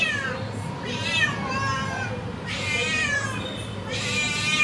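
An orange-and-white domestic cat meowing for food, four loud high meows about a second and a half apart, each falling in pitch.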